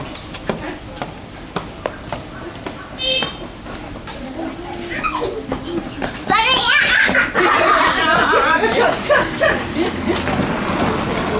Recorded with a Zoom H4N while sitting in Yannian hutong, on the national day of 2019, while most of the center of Beijing was locked down.